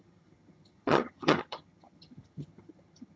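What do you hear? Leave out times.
Kittens playing and being handled on a rug.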